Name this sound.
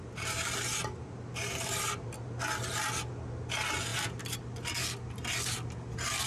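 scraping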